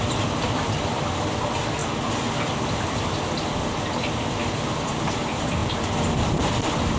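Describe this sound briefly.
Rain from a thunderstorm falling steadily, a loud even hiss with no distinct thunderclap.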